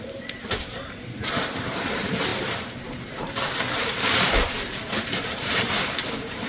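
Plastic bag crinkling and thin nylon inflatable fabric rustling as a folded blow-up is pulled from its bag and shaken open, starting about one and a half seconds in and loudest about four and a half seconds in.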